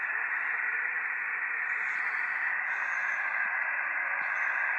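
Ham International Jumbo radio receiver hissing steadily with static through its speaker, no voice coming through on the channel.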